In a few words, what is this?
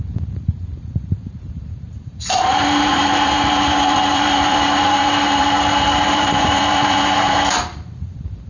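electric motor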